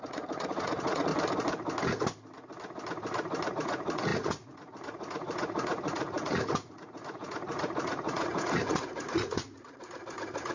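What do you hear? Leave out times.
A 1915 Fairbanks-Morse Model Z hit-and-miss engine running.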